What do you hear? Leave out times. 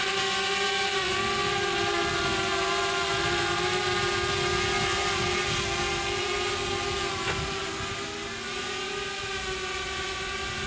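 Small quadcopter drone taking off.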